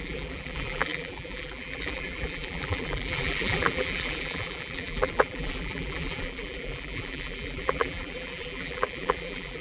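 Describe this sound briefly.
Force 7 gale wind and breaking seas rushing past a small sailboat's hull, with wind buffeting the microphone.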